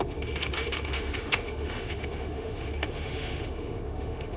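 Light paper rustles and a few soft taps as a paper dust jacket is folded around a hardcover book's boards, over a steady low hum.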